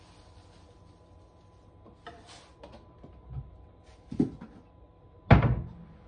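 Kitchen wall cupboard being opened and a box put back inside, with a few light knocks and rustles, then one loud thump of the cupboard door shutting about three-quarters of the way in.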